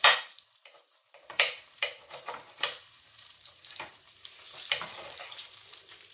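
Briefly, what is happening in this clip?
Knife and fork cutting baked pork spareribs in a glass baking dish.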